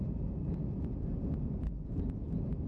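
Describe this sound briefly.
Airbus A320 engines at take-off and climb thrust heard from inside the cabin: a loud, steady rumble and rush of air, with a few faint clicks.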